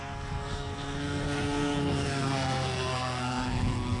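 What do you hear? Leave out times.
Radio-controlled Yak 54 model airplane's engine and propeller running in flight, a steady buzzing note.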